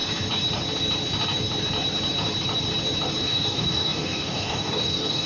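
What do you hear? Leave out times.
Front-loading washing machine running: a steady low rumble with a thin, steady high-pitched whine over it.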